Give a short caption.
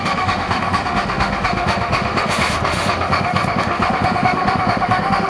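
Miniature live-steam traction engine running as it is driven along, with a rapid, even beat.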